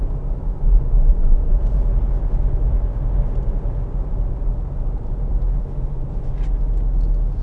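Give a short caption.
Mitsubishi L200's 2.5-litre DI-D four-cylinder turbo-diesel engine running under way, heard from inside the cab as a steady low rumble with tyre and road noise.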